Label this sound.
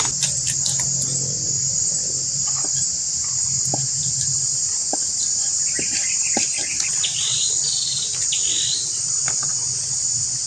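insects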